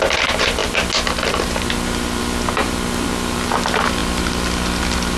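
A candy wrapper being torn open and crinkled, a quick run of crackles lasting about two seconds. Then come a few isolated rustles as the rolled sugared candy strip is taken out.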